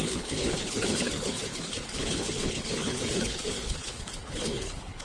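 Sewing machine running, stitching through layered fabric with a fast, steady rattle of needle and mechanism; it eases off about four and a half seconds in.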